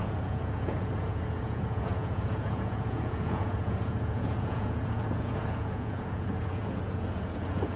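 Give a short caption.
Passenger train under way, heard from an open coach door: a steady rumble of the coaches and wheels on the rails, over the low drone of the diesel locomotive at the head of the train.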